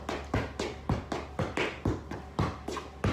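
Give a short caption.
A football being juggled.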